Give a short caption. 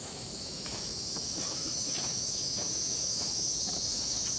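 A chorus of cicadas in the park trees.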